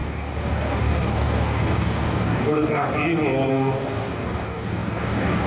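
A man's voice in one phrase of long, held notes about halfway through, over a steady low hum.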